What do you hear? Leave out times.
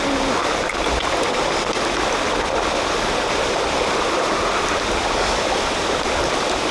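A wok of fish soup boiling hard and bubbling, with a stream running steadily behind it and scattered sharp clicks.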